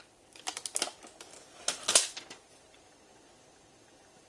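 Thin protective plastic film peeling off an alarm clock's LCD screen and crinkling in the fingers: a quick run of crackles and rustles over the first two and a half seconds, loudest about two seconds in, then quiet.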